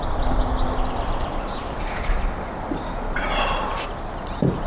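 Outdoor background with faint bird calls, then a drinking glass set down on the table with one sharp knock about four and a half seconds in.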